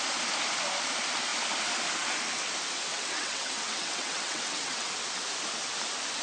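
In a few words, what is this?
stream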